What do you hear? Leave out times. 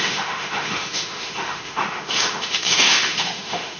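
A Rottweiler tearing Christmas wrapping paper off a present with its mouth: a few sharp ripping, rustling bursts.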